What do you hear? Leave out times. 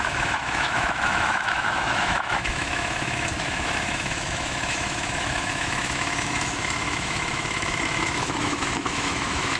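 Kobelco crawler excavator's diesel engine running under load as it digs, its pitch rising and falling with the work, mixed with passing street traffic and motorcycles.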